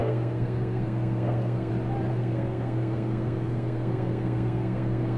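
Steady low hum over faint background noise, unchanging throughout.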